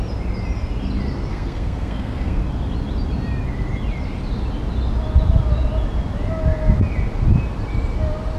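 Birds singing and chirping in the surrounding trees over a steady low background rumble. From about five seconds in, several short low thumps cut through.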